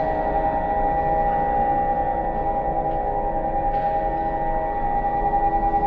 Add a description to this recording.
Inside the first hall of the bridge. The sound of a mechanic installation by the artist group "Therapeutische Hörgruppe Köln" during the Brueckenmusik 2013. soundmap nrw - social ambiences, art spaces and topographic field recordings/